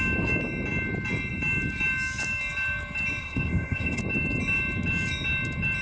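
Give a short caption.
Amtrak Hiawatha passenger train approaching.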